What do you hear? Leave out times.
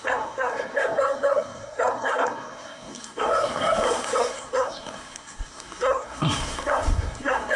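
A dog barking repeatedly in quick runs of short barks.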